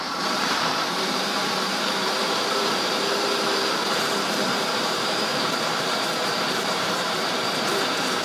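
Countertop blender spinning up and then running steadily, blending a runny pão de queijo batter of eggs, milk, oil, cheese and starch, with a faint high whine over the motor's steady noise.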